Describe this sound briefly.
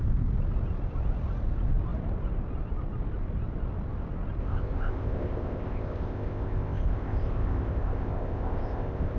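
Outdoor waterside ambience dominated by wind rumbling on the microphone.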